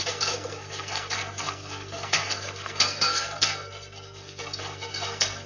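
Metal spoon stirring in a metal saucepan, scraping and clinking against the pan with frequent sharp clicks, as flour is stirred into a thin milk and cocoa mixture.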